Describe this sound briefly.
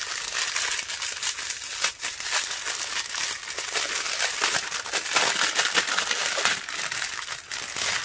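Small plastic bags of diamond painting drills crinkling steadily as they are handled and sorted, a continuous dense crackle of plastic.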